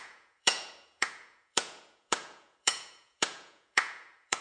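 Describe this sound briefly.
Steady ticking.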